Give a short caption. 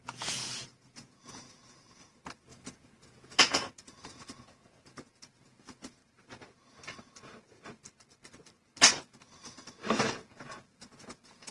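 Scattered clicks, taps and light rustles, broken by about six louder short scrapes or rustles, the sort of handling noise made by someone moving things about at a table.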